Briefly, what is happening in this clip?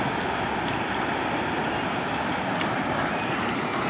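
Steady rushing noise of wind and shallow river water, with no distinct splashes.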